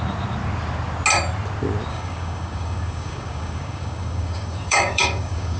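Metal ring of a Tiki Toss game, swung on its string, clinking sharply: once about half a second in, then twice in quick succession near the end, louder.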